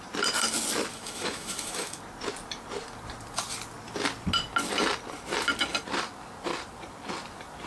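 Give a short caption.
Dry cornflakes being crunched and chewed, with a wooden spoon clicking and scraping against a ceramic bowl. It opens with a quick run of pats of a hand drumming on a full belly.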